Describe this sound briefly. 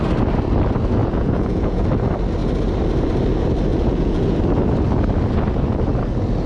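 Outdoor air-conditioning condensing unit running, its fan and compressor giving a loud, steady rush of air over a low hum, with refrigerant gauges connected while the system settles.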